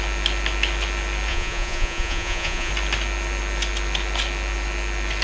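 Steady electrical mains hum through the recording, with scattered faint clicks of computer keyboard keys being typed.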